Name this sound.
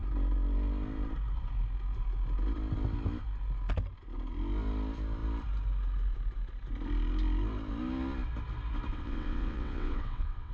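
motorcycle engine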